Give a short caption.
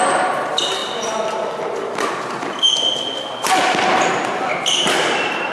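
Badminton doubles rally.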